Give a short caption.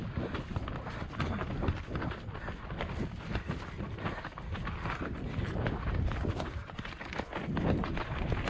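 Mountain bike on a dry dirt and rock downhill trail, heard from a helmet camera.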